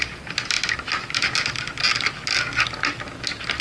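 Clear plastic packaging tray crackling and clicking under handling, with many irregular sharp ticks, as hands work at the rubber bands holding a plastic toy figure in it.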